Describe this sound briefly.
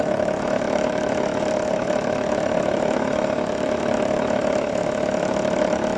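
Precision Matthews PM-25MV benchtop milling machine running steadily while a fly cutter surfaces a metal workpiece.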